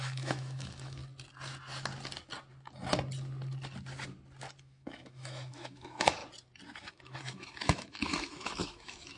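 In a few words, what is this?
packaging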